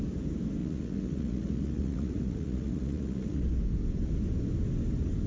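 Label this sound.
rumble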